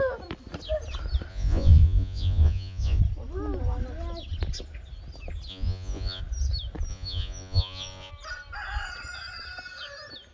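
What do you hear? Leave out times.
Chickens calling, hens clucking and a rooster crowing, over short bird chirps and a low wind rumble on the microphone.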